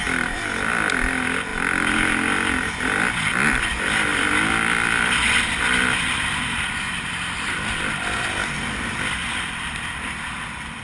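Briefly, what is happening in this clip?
Dirt bike engine running hard and revving up and down through the gears, heard up close from the bike's own camera.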